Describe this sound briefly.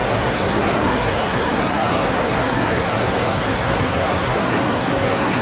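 Steady, even rushing noise with a brighter high hiss, with no distinct strokes or knocks.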